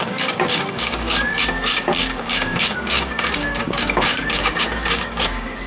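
Socket ratchet with an extension clicking steadily, about four clicks a second, as a 14 mm bolt on the rear camber arm is worked loose.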